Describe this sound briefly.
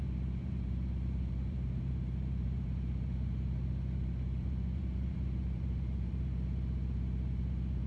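Steady drone of a high-wing propeller plane's engine in level flight, heard from inside the cabin: a loud, unchanging low hum made of several steady pitches.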